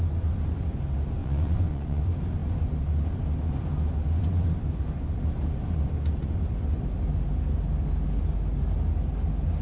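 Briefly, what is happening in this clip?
Scania R480 truck's diesel engine and tyre rumble heard from inside the cab while cruising steadily: a deep, even drone.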